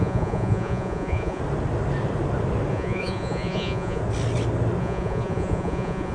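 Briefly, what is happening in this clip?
Low, steady engine rumble, with a bird chirping a few times.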